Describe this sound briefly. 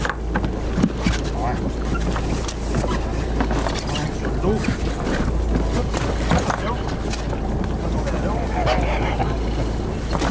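Steady low rumble aboard a boat at sea, with wind on the microphone.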